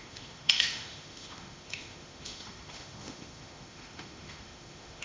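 A metal spoon clinks sharply against a ceramic bowl about half a second in while scooping up a dessert, followed by a few faint mouth clicks and chewing sounds of eating.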